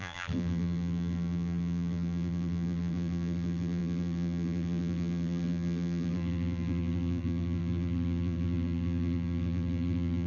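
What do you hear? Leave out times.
Yamaha MT-09's inline-three with an Akrapovič exhaust starting up.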